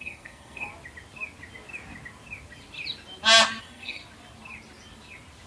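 Indian peafowl giving one short honking call about halfway through, over faint high chirps from a bird repeating about twice a second.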